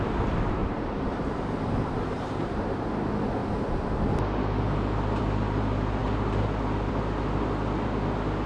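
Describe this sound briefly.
John Deere 4066R compact tractor's diesel engine idling steadily.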